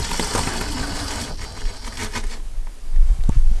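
Traxxas TRX-4M micro RC crawler clawing up a near-vertical rock face: the tyres scrabble and grit patters, with a few light ticks. A low rumble swells about three seconds in.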